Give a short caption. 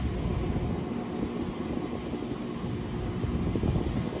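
Passenger train running along the track, heard from aboard beside the carriage: a steady rolling rumble of wheels and running gear.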